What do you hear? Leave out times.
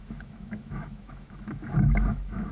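Knocks, bumps and rustling on a plastic fishing kayak as gear and line are handled, carried through the hull to the mounted camera.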